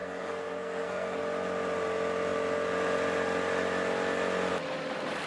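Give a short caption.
Dinghy outboard motor running at a steady speed.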